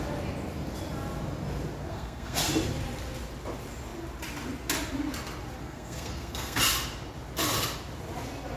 Cl., Bogotá, Colombia - MARKET D1 - STREET 166 - TUESDAY 4:30PM
Market D1, in the afternoon. You can hear the sound of the cash registrer, people talking and walking, you can occasionally hear the cars passing outside. There are knocks from the organizers of the place in the background. Sound of coins and cash register. The falling of a coin sounds and finally, the sound of packaging.